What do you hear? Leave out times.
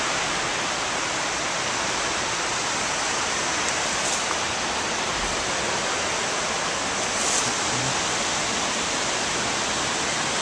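High wind blowing through the trees, the leaves rustling in a steady, unbroken hiss.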